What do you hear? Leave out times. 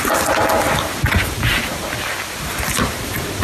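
Playing cards handled and dealt onto a cloth mat: a long run of soft clicks, flicks and slides as cards snap and brush against each other.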